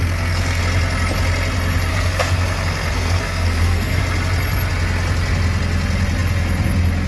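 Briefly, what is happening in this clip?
Diesel engine of a Komatsu D20 bulldozer running steadily.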